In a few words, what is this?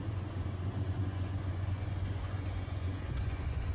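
pickup truck engine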